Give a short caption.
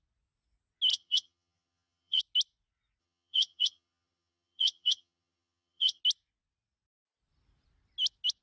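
Rain quail calling.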